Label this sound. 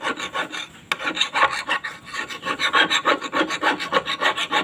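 file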